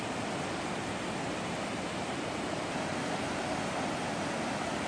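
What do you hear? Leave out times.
River rapids, white water rushing and churning over rocks in a steady, unbroken wash of noise.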